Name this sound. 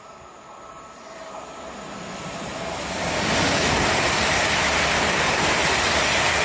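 electric train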